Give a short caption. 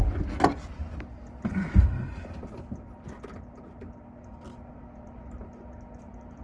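Hands handling a car's factory wiring harness while fitting a T-tap connector.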